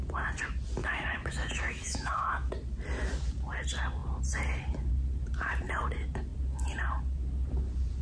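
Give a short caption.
A woman whispering close to the microphone in short, breathy phrases, over a low steady hum.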